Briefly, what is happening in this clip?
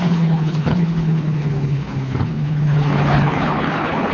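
Endurance race car engines at speed: one holds a steady note.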